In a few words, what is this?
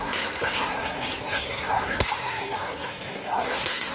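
fireworks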